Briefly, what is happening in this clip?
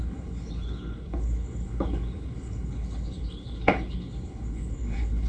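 Chef's knife chopping peeled hard-boiled eggs on a wooden cutting board: four sharp knocks of the blade meeting the board at uneven intervals.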